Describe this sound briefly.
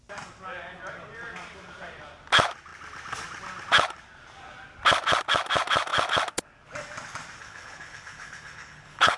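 Airsoft electric guns firing rapid full-auto bursts: several strings of fast, evenly spaced cracks.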